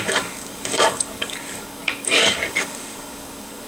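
Fingers and tying thread rubbing against a fly held in a fly-tying vise as wraps of thread are laid over goose-biot wings: a few brief rustling scrapes, the loudest right at the start, then others about a second and about two and a half seconds in.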